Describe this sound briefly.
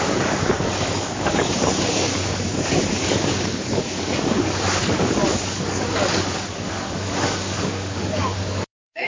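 Tour boat's engine droning steadily, with water rushing past the hull and wind buffeting the microphone.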